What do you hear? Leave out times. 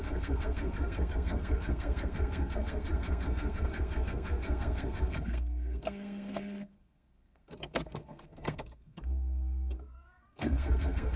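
Starter motor cranking the engine of a 1987 Renault 5 Campus in three tries without it catching.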